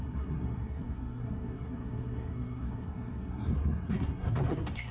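A steady low drone, then a quick run of clunks and rattles about four seconds in, fitting a can of Diet Pepsi dropping through a Dixie Narco vending machine into its delivery port.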